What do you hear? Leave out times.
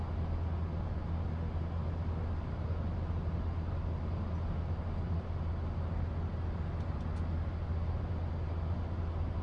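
Steady flight-deck noise of a Boeing 737 climbing through cloud.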